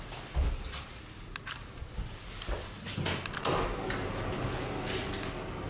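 Cupboard door pushed shut with a sharp knock about half a second in, followed by light clicks and knocks of handling, and another loud knock about three and a half seconds in as a room door is opened; a faint steady hiss follows.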